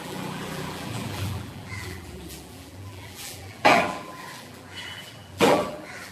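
Steel frame of a borewell drilling rig being shifted and dragged on the floor with a low scraping rumble, then three loud metallic clangs with a brief ring, roughly a second and a half apart, as it is knocked down into place.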